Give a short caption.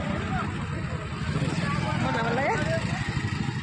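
Bystanders' voices talking at a roadside over a steady low rumble of traffic.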